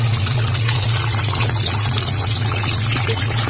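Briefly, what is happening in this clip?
Small decorative garden water cascade running, water trickling and splashing steadily.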